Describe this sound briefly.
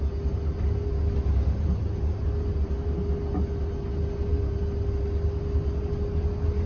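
Mercedes-Benz OH 1626 coach running on the road, a steady low rumble.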